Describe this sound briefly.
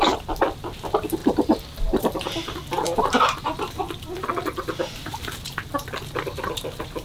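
A flock of chickens, hens and roosters, clucking and calling over one another while feeding, with many short sharp ticks all through.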